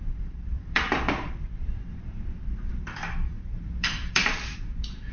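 A few short metallic clatters and scrapes, a second or two apart, as a screwdriver and the smart lock's metal back panel are handled, over a steady low hum.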